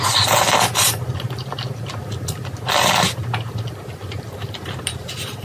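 Close-miked eating sounds of spicy chicken feet with glass noodles: two short slurps, about half a second in and again about two and a half seconds in, with wet chewing and lip clicks between them.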